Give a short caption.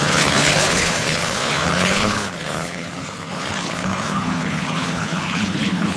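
Motocross bikes racing on a dirt track, their engines revving up and down as they pass and power out of the corners, over a steady drone from other bikes around the circuit.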